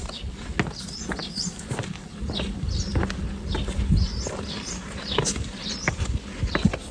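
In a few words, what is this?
footsteps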